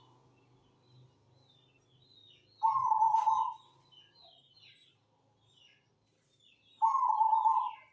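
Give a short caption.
Zebra dove (perkutut) cooing.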